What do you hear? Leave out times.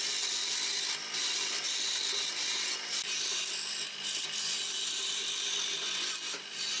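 Hand turning chisel cutting and scraping a spinning wooden vase blank on a wood lathe, a continuous rasping over the lathe motor's steady hum. The sound changes abruptly a few times.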